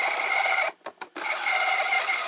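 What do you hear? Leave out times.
Cordless Makita drill spinning a 6-inch hole saw through plywood in several bursts with short stops, its motor whining under the cut. After a brief silence, a shop vacuum runs steadily with a low hum, sucking up the sawdust.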